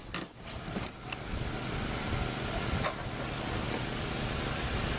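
A few sharp knocks and clatters from wood shakes being torn off a roof, heard in the first second. They give way to a steady hiss that cuts off suddenly near the end.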